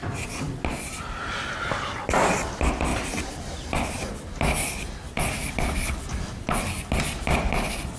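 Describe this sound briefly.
Chalk writing on a blackboard.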